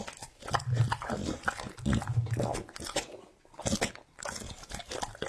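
A bully-breed dog chewing and biting hand-fed pieces of potato taco, with repeated crunchy chomps. A few low throaty rumbles come between the bites.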